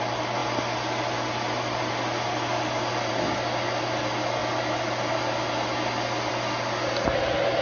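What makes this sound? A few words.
blower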